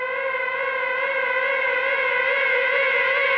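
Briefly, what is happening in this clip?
A single held siren-like tone with overtones, its pitch wavering slightly but not rising or falling, fading in from silence and swelling steadily louder.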